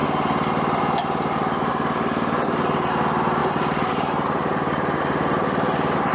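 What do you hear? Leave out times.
Small gas engine of a Woodland Mills portable bandsaw sawmill running steadily at high speed.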